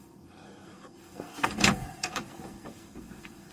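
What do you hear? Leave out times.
A door being unlatched and opened.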